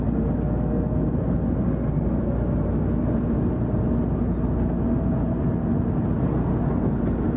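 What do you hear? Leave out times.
Inside an N700-series Shinkansen car as the train pulls out and gathers speed: a steady running rumble.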